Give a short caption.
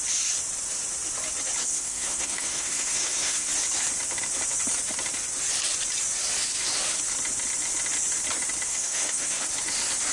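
Soft intermittent scratching of white chalk rubbed on black paper over a steady high hiss.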